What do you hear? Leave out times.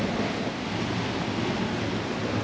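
Steady rush of wind and sea.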